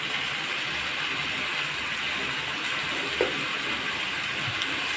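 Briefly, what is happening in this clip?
Partridge pieces in masala sizzling as they fry in an aluminium kadai, a steady hiss.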